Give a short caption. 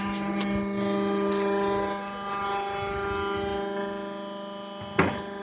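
Electric motor and hydraulic power pack of a concrete block-making machine running with a steady hum.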